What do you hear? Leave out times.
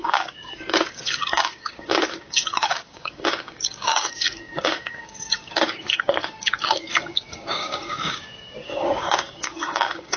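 Frozen ice coated with passion fruit pulp, matcha powder and sesame seeds being bitten and chewed: a dense run of sharp cracks and crunches, one after another.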